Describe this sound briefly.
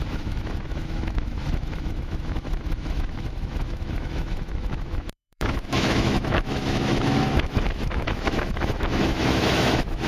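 Twin Johnson outboard motors running at speed under heavy wind buffeting on the microphone, with a steady low engine hum beneath the rush.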